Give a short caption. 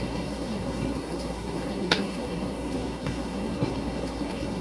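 Ground beef and tomato mixture sizzling steadily in a nonstick skillet while a wooden spatula stirs it.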